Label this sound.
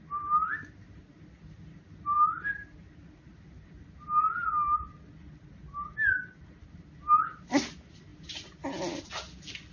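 dog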